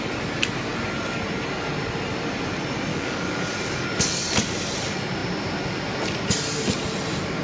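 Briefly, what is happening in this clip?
Automatic bottle capping press at work over a steady machine hum.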